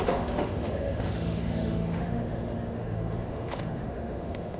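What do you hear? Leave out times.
Solowheel electric unicycle riding along a street: a steady high whine from its hub motor over low tyre and road rumble, with the camera mount rattling.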